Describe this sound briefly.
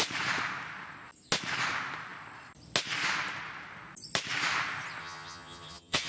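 A series of rifle shots from a Ruger American Ranch in 350 Legend, each a sharp crack with a short echo tail.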